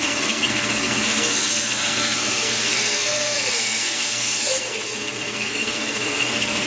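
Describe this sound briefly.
Bandsaw running with a steady whine and hiss as its blade cuts through a pine block.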